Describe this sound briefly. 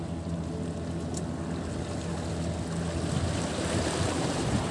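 Small waves washing against shoreline rocks over a steady low engine hum.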